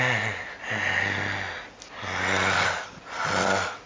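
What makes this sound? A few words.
man's voice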